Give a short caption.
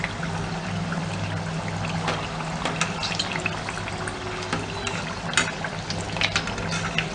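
Samosas deep-frying in hot oil in a steel kadhai on medium flame: a steady crackling sizzle with scattered sharp pops and clicks, over a low steady hum.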